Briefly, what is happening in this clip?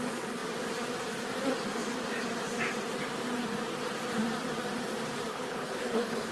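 A crowd of honeybees buzzing at the hive entrance: a steady, even hum of many wings, with a few brief louder swells.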